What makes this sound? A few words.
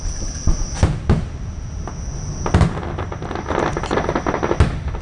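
fireworks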